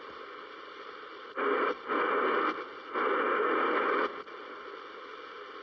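Portable radio hissing with static as its tuning dial is turned between stations. Three louder, rougher bursts of static come from about one and a half seconds in to past four seconds, then the even hiss returns.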